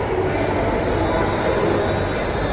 recorded june 29th, 2008.
part 2 of recording.
project: "hasenbrot - a private sound diary"